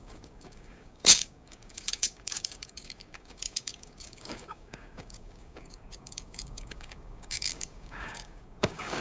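Metal handcuffs being snapped onto a kneeling man's wrists: one sharp metallic click a little under one and a half seconds in, then several runs of small ratcheting clicks and jangling as the cuffs are closed, with clothing rustling.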